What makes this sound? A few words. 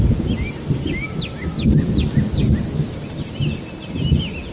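bird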